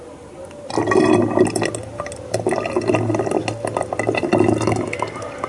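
Tomato juice gurgling and dripping, with a dense patter of small crackles, starting about half a second in and dying away shortly before the end.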